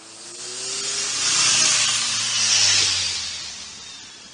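A motor vehicle passing close by: engine and road noise swell to a loud peak one and a half to two and a half seconds in, then fade away, after an engine rising in pitch as it picks up speed.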